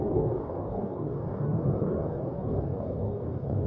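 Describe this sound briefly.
F-22 Raptor's twin Pratt & Whitney F119 turbofan engines giving a steady, deep rumble as the jet flies past.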